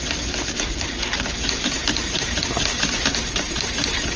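Toothbrush bristles scrubbing a small printed circuit board: a rapid, continuous scratchy brushing, cleaning off battery-leak residue that is suspected of shorting a junction on the board.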